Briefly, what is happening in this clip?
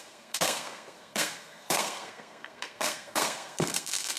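Fireworks going off: a dozen or so sharp bangs at irregular intervals, each dying away quickly.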